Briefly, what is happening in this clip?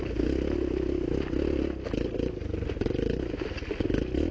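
Dirt bike engine running while being ridden, its revs rising and falling throughout.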